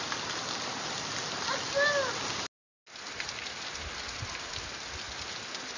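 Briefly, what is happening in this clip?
Heavy rain falling steadily on dirt ground and standing puddles: an even hiss with scattered drop ticks.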